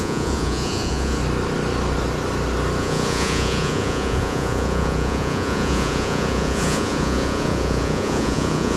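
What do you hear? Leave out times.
Small gas pressure washer engine running steadily under load while the spray wand blasts water onto wooden deck boards, with a hiss of spray over the engine.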